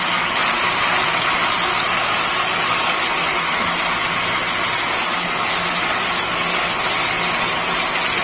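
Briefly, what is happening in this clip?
Marinated beef pieces deep-frying in hot oil in a kadai.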